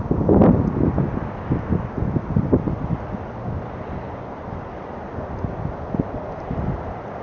ул. Крымский Вал, строение, Москва, Россия - Moscow river
On the Bank of the Moscow river. It's snowing and the wind is blowing. Winter. Evening.
Центральный федеральный округ, Россия, 4 February